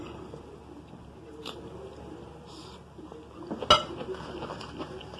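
Soft chewing of scrambled eggs and sausage, with light clicks and one sharp clink of a fork against the plate about three and a half seconds in.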